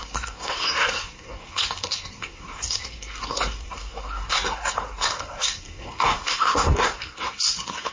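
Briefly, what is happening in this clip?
Close-miked chewing and biting of braised pork leg eaten by hand.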